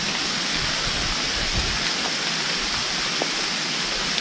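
Light rain falling on forest leaves: a soft, steady hiss with a few faint drip ticks.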